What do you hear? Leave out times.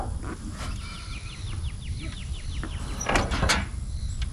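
A dead-engine Satoh S-550G tractor rolling across a wooden trailer deck.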